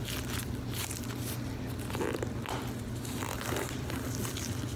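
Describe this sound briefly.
Latex gloves rubbed, squeezed and clenched together on the hands: continuous rustling and crinkling with scattered sharp clicks.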